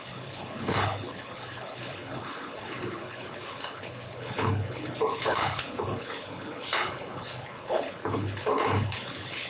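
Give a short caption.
Egg bhurji sizzling in a frying pan while a spatula stirs it, scraping and knocking irregularly against the pan.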